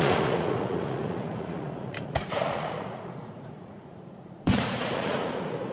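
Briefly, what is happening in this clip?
Aerial fireworks going off.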